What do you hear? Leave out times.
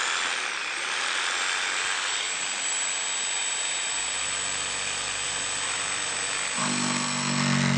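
Corded DeWalt jigsaw running and cutting through a board, a continuous saw noise with a high whine that comes and goes.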